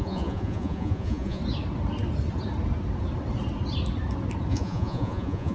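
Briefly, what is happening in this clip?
Small songbirds chirping in quick, repeated short calls.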